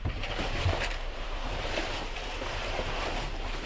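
Clothing and a sleeping bag rustling as a person changes out of jeans in a cramped truck bed, with a few soft knocks on the plank floor, the strongest about a second in.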